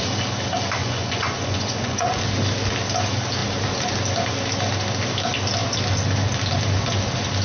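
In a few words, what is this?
frying garlic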